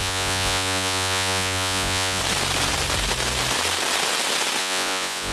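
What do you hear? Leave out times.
'Thunder Birds' fountain firework spraying.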